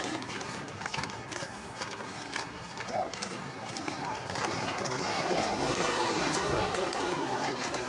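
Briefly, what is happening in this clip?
Distant voices of softball players and spectators calling out and chattering, none of it close enough to make out, with scattered light clicks.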